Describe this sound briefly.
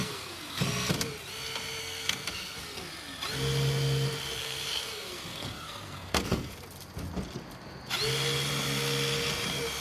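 Battery-powered hydraulic rescue spreader forcing open a car door.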